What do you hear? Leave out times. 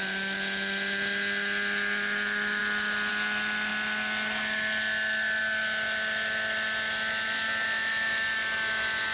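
Webra 50 two-stroke glow engine of a model coaxial-rotor helicopter running with a steady, whining note.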